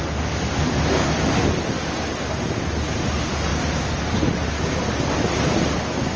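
Seawater rushing and sloshing across a fishing boat's deck, with a steady low hum underneath.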